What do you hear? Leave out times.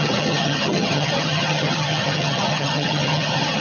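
Fast river water rushing through whitewater rapids around the concrete piers of a dam, a steady, even rush of noise.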